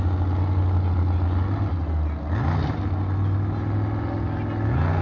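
A large engine running steadily at a low pitch, revving up and back down briefly twice, about halfway through and near the end.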